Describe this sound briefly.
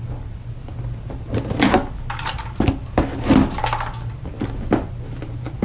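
A blade slitting packing tape on a cardboard box, with irregular scrapes, rustles and knocks as the box is handled and its flaps worked open. A faint steady low hum runs underneath.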